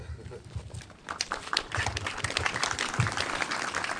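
Audience clapping, building up about a second in and carrying on as a dense patter of claps.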